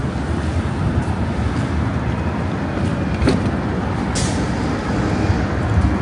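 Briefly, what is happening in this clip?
City street traffic.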